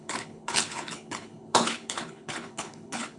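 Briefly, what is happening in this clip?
Metal spatula knocking and scraping against an aluminium wok as raw crackers are stirred in cold, unheated oil, so there is no sizzle.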